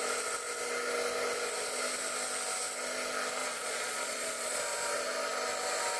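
Bench grinder running with a steady motor whine, a tungsten electrode held against its grinding wheel with a high grinding hiss: the electrode's tip being sharpened to a point for TIG welding.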